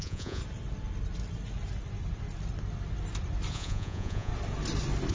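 Street-stall ambience: a steady low traffic rumble with scattered light metallic clinks and jingles, more of them near the end.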